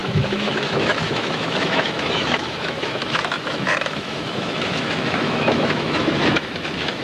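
Clattering and knocking of field gun drill gear: a wooden-spoked gun carriage, timber sheerlegs and metal fittings, heard as a stream of irregular sharp knocks over a steady rushing noise.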